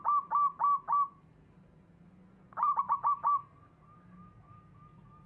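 Zebra dove (perkutut) cooing: a quick run of short, clipped notes, then a second run a couple of seconds later that trails off into a string of fainter notes.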